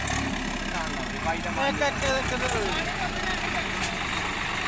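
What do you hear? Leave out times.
Diesel farm tractor engine running steadily as the tractor drives along.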